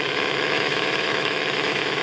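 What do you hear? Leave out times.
Miniature inline four-cylinder four-stroke gasoline engine running steadily on pump gas.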